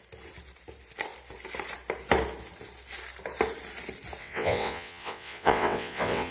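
Small plastic Singer sewing-machine accessory box being handled and opened: irregular sharp plastic clicks and knocks with light rustling.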